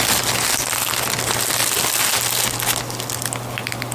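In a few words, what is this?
plastic bag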